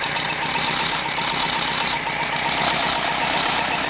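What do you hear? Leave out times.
Peugeot 103 moped's 50 cc two-stroke single-cylinder engine being started: a few clicks.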